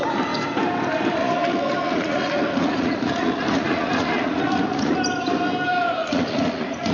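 A futsal ball being kicked and bouncing on a hardwood indoor court, heard as repeated sharp knocks, with players' long shouted calls and footsteps over the top in the echoing hall.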